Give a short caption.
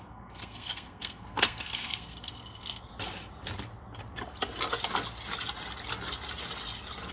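Rice cakes and wooden skewers being handled.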